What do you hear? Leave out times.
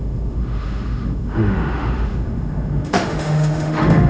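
A door being opened and shut.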